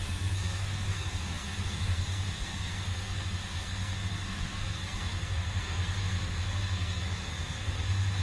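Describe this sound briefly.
John Deere S670i combine harvester running steadily: a deep, even engine drone with faint steady whines above it.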